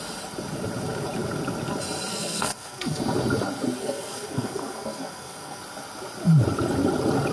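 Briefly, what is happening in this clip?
Scuba diver breathing through a regulator underwater.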